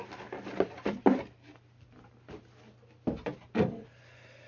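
Cardboard box and paper card being handled: a series of short rustles and taps, clustered in the first second and a half and again around three and a half to four seconds in, then quieter.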